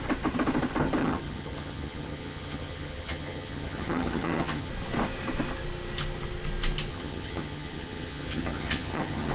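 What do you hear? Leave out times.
Scattered rustling, soft knocks and clicks from someone moving about on a bed and handling things in a small room.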